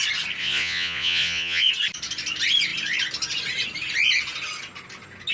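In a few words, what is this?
cockatiel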